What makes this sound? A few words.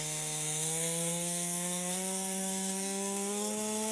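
drone motor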